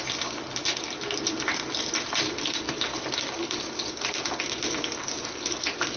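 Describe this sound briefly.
Sliced shallots frying in hot coconut oil for tempering: a steady sizzle with many irregular sharp crackles.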